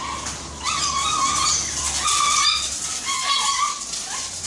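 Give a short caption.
Small shih tzu whining and whimpering during a hose bath, high wavering cries repeated throughout.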